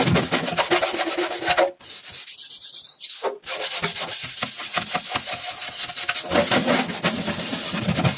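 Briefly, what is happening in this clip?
Round-headed dish brush scrubbing a stainless steel sink spread with cleaning cream: the bristles rub back and forth over the metal in quick strokes. The sound stops briefly several times.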